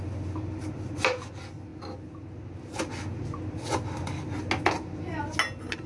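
Kitchen utensils knocking during food preparation: irregular sharp knocks roughly a second apart, with a low steady hum underneath.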